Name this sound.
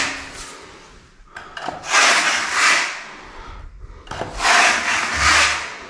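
plastering blade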